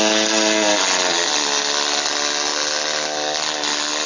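Pulsed MIG welding arc on aluminum buzzing with a steady tone; its pitch drops slightly about a second in.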